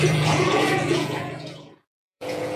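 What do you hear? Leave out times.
Air bubbling up from air stones in goldfish aquariums.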